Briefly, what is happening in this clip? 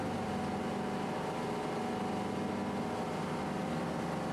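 Motor boat under way at a steady cruising speed: engine drone holding several steady tones over a constant rush of water and wind.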